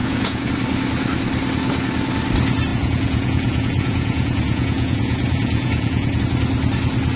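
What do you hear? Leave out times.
Band sawmill running idle, a steady mechanical hum with a strong low drone, the blade not yet in the log.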